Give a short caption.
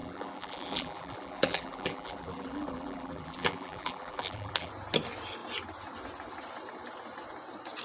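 Forks and spoons clinking and scraping against plates while eating, in irregular sharp clicks, over a steady background noise.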